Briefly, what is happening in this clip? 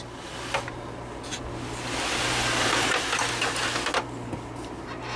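Plastic housing of a Honeywell HW-690 window fan being handled: sharp clicks and knocks of the plastic casing and its tabs.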